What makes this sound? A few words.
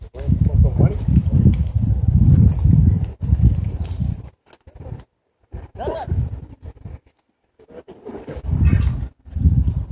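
wind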